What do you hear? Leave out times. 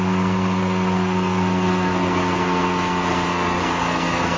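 Tow boat's engine speeding up to pull a wakeboarder up out of the water.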